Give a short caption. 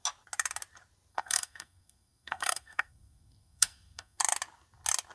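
Hand ratchet clicking in short bursts, some of them quick runs of ticks, as the bolts of an engine's oil pickup tube are tightened.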